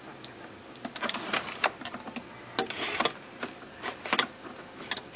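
Sunroof blind being slid shut by hand: a string of light, irregular plastic clicks and rattles.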